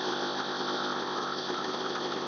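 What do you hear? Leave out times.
A vehicle door shuts with a sharp knock.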